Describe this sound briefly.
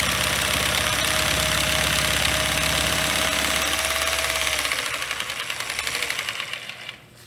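Corded jigsaw (saber saw) with a reverse-tooth, down-cut blade sawing through a sheet of white paneling.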